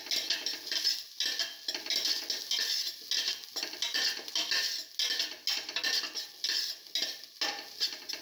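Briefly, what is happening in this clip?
Sliced onion and whole shallots sizzling in hot oil in a stainless steel pot while being stirred continuously, the utensil scraping and tapping the metal in quick, irregular strokes.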